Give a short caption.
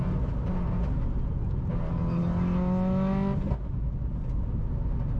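Rally car's engine heard from inside the cabin under hard acceleration on a sealed stage road.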